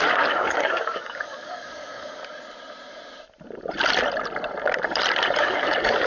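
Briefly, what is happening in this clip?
A scuba diver breathing through a regulator underwater.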